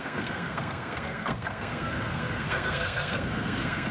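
Car engine running close by, with a steady rumble and street noise, and the car door shut with a knock about one and a half seconds in.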